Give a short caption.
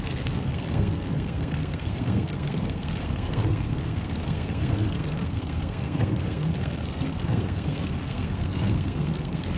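Heavy rain heard from inside a moving car on a wet highway: a steady low rumble of the car on the road with an even hiss of rain and tyre spray.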